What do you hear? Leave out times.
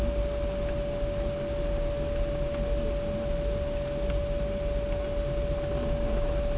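Low, steady rumble of a car driving slowly through town streets, heard from inside, with a steady single-pitch whine running under it unchanged.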